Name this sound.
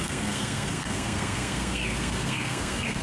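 bird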